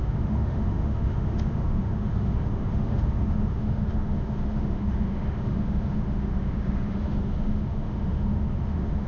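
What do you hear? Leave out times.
Steady low rumble of a car driving on the road.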